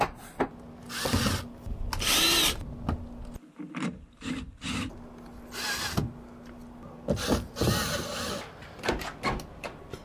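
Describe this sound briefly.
Cordless drill/driver running in several short bursts, one with a rising whine, as it drives the screws into the plastic door panel. Between the bursts come clicks and knocks of the trim panel being pressed and snapped into place.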